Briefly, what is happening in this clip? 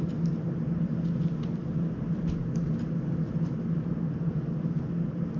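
Steady low hum throughout.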